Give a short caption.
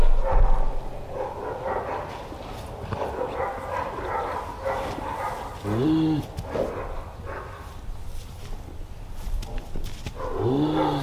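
Jersey cow giving short, low calls to her newborn calf several times, each sliding in pitch.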